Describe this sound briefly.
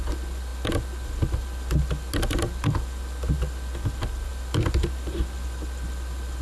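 Typing on a computer keyboard: irregular keystrokes in short runs with pauses between, over a low steady hum.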